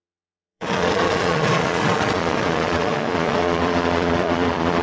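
Dead silence for under a second, then steady outdoor background noise cuts in abruptly: the even hum of road traffic, with faint voices in it.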